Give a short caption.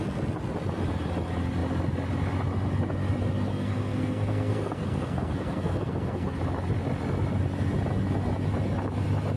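Bajaj Pulsar LS135's single-cylinder four-stroke engine pulling hard under acceleration, its note changing pitch in steps through the gear changes, with wind rushing over the handlebar-mounted microphone.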